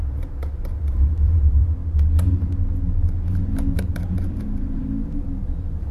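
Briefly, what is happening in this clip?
Scattered small clicks and taps as the flex-cable connectors and parts inside an opened Samsung Galaxy A11 are unplugged and handled, over a low steady hum.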